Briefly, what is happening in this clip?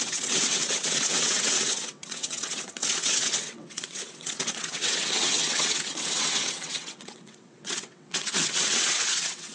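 Plastic LEGO parts bag crinkling as it is handled and emptied, with small plastic bricks and plates clicking and clattering onto a wooden tabletop, in bouts with short pauses between.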